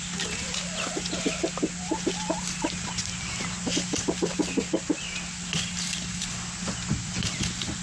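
Chickens clucking in runs of short, evenly spaced clucks, about four a second, with a couple of sharp clicks in the second half.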